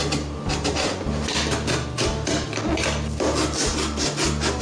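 Craft knife blade drawn along a steel ruler, cutting through a cardboard box: a series of scratchy rasping strokes, one or two a second.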